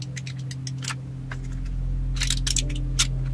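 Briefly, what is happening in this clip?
Empty plastic pill blister packs clicking and crackling as they are handled on and lifted off a gel printing plate, with a few quick clusters of sharp clicks. A low steady hum runs underneath.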